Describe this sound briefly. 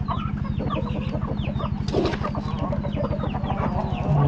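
A flock of laying hens clucking around a bucket of grain feed, many short calls overlapping. A steady low hum runs underneath.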